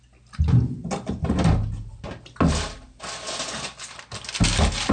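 A run of knocks, thumps and rustles from things being handled on a kitchen counter close to the microphone, with the loudest knocks about two and a half seconds in and again near the end.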